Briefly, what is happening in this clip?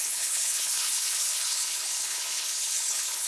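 Cutting torch hissing steadily as it cuts through steel pipe along a template.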